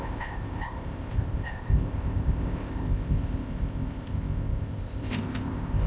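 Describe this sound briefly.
Steady wind and rolling noise on the microphone of a camera riding along on a bicycle.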